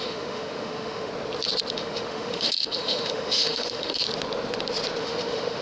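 Kenroy 36-inch spinner ceiling fan (model 1036) running on high speed with a steady hum. From about one and a half to four and a half seconds in, an irregular cluster of sharp clicks and rattles comes in, louder than the fan.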